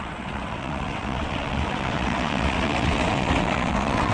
Soundscapes > Urban
Car driving by recorded in an urban area.